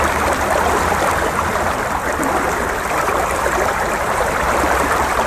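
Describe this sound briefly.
River water running steadily, an even rushing sound with no rhythm.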